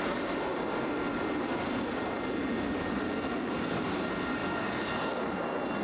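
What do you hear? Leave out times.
Rolls-Royce Pegasus turbofan of an EAV-8B Matador II (AV-8B Harrier II Plus) jet running loud and steady.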